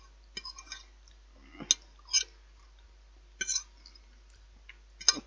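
Someone eating off a plate with a fork: a few short, separate clicks and smacks from the fork on the plate and from chewing, with quiet in between.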